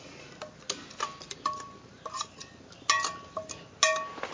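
A metal utensil clinking and scraping against a steel cooking vessel about eight times at an irregular pace, each clink ringing briefly, as ground masala paste is scraped out into the pot of curry. Near the end a soft bubbling hiss rises as the curry heats.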